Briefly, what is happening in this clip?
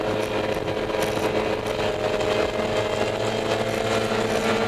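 Spec Miata's four-cylinder engine heard from inside the cabin while racing, under hard throttle.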